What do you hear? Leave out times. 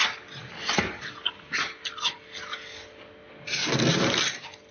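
Thick freezer frost being scraped loose and crunched between the teeth: a run of short, crisp crackles.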